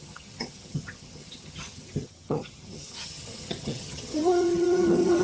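Meat sizzling as it cooks on a grill, with light clicks and taps of utensils. The sizzle grows louder about halfway through. Near the end a steady held tone sounds for over a second.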